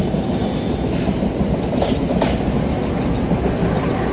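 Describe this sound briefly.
Southeastern Class 465 electric multiple unit approaching and passing close by.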